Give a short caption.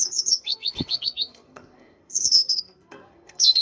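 Great tit calling in short, quick runs of high notes that slide downward.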